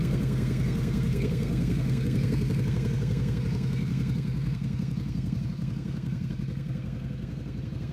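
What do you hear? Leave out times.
Ducati XDiavel S's 1262 cc L-twin idling steadily through an Arrow aftermarket exhaust.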